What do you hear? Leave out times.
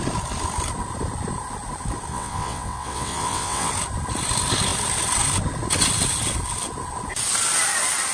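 Woodturning workshop machinery heard in three abrupt sections. First a machine runs with a low rumble and a steady whine.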